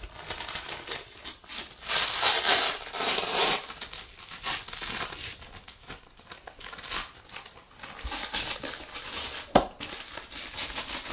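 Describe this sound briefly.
Clear plastic wrapping crinkling and rustling in irregular bursts as it is worked off a Comfyer electric spin mop's base, with one sharp click late on.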